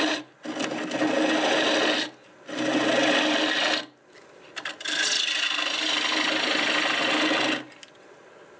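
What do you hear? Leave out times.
Half-inch bowl gouge cutting into a spinning mimosa blank on a Laguna Revo 1836 lathe at 800 RPM, hollowing a bowl.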